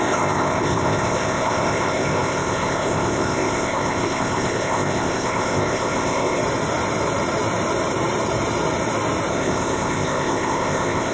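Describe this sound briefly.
MAP gas torch burning with a steady hiss.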